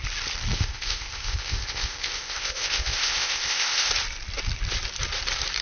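Knife scraping the scales off a silver carp: a run of quick, scratchy rasping strokes, densest about two and a half to three and a half seconds in, with the plastic bags under the fish crinkling, over a low rumble.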